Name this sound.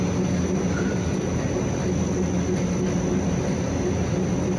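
printing machine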